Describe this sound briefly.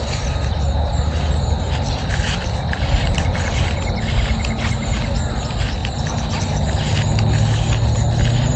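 Outdoor evening ambience.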